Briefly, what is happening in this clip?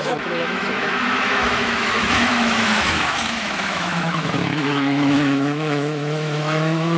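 Rally car engine at high revs passing at speed.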